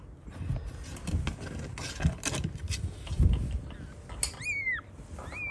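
Newborn Persian kitten mewing: two thin, high-pitched cries near the end, each bending up and then falling away. Before them, soft rustling and scuffing.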